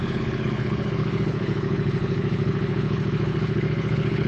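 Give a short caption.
Triumph Street Twin's parallel-twin engine running at low revs.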